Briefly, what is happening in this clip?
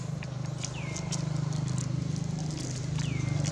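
Dry leaf litter crackling and rustling as macaques shift and handle the leaves, with three short high calls that fall in pitch, over a steady low hum.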